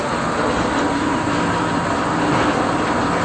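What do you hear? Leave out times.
Patterson-Kelley 20 cu ft twin-shell blender turning on its stands, its electric main drive running with a steady hum.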